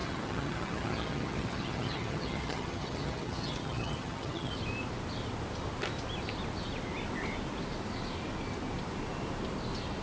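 Small birds chirping intermittently, with short calls and little pitch glides, over steady outdoor background noise; a single brief sharp click about five and a half seconds in.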